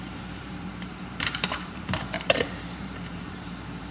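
Light clicks and knocks of kitchen items being handled during food preparation, bunched between about one and a half and three seconds in, over a steady low hum.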